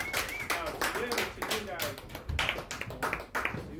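A small audience clapping and calling out at the close of a stand-up set, the clapping thinning out near the end.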